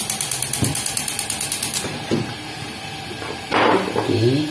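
Gas stove burner's igniter clicking rapidly, about ten clicks a second, stopping about one and a half seconds in as the burner is lit under a pot of water for boiling cassava. A single sharp knock about three and a half seconds in.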